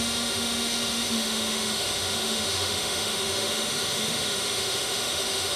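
Brown & Sharpe Micromaster 618 surface grinder running steadily, its wheel spindle and hydraulic table drive going as the table traverses back and forth and the head cross-feeds at a sped-up rate. There is a steady tone over an even hiss.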